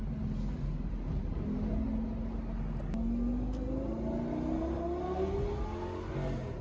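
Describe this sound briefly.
Lamborghini engine heard from inside the cabin, accelerating through city streets.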